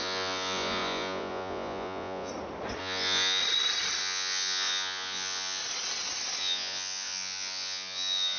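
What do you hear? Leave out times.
SBB C 5/6 "Elefant" steam locomotive No. 2969 releasing steam.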